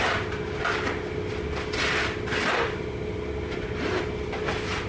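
Paper towels being pulled and torn off a roll: a few short rustling, tearing noises, the loudest about two and a half seconds in, over a steady hum.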